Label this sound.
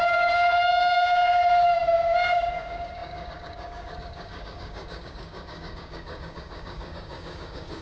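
steam locomotive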